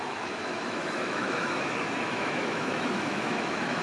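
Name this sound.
traffic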